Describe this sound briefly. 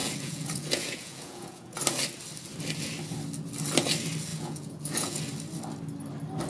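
Dry puffed rice and namkeen being tossed and mixed by hand in an aluminium pot: an irregular rustle with sharp rattling clicks against the metal, over a low steady hum.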